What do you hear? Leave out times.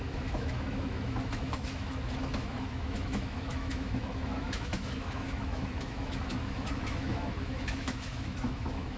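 Passenger train running along the track, heard from on board: a steady loud rumble with the wheels clattering in irregular sharp clicks over rail joints.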